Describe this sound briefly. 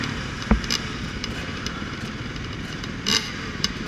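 Dirt bike engines running at low revs with short throttle blips, the loudest being the rider's own 2015 Yamaha YZ450F four-stroke single, with other dirt bikes running close by. Many sharp knocks and clatter mixed in.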